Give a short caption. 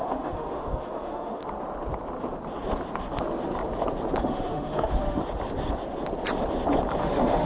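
Mountain bike rolling over a rocky riverbed trail of loose stones: a continuous rumble of tyres on rock and gravel, broken by frequent sharp knocks and clatters as the bike jolts over stones, with wind buffeting the microphone.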